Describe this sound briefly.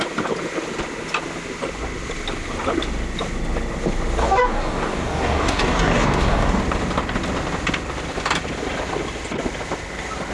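Workshop noise around a steam locomotive's raised frames: scattered metal clanks and knocks.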